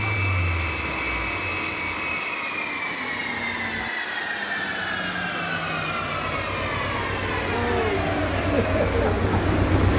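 Subaru Legacy GT coasting down on a chassis dyno after a pull: a high whine from the spinning wheels, drivetrain and dyno rollers holds for a couple of seconds, then falls slowly in pitch as everything slows.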